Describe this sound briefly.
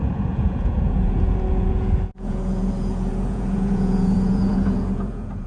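JCB 145 tracked excavator's diesel engine running under load as it works its hydraulics.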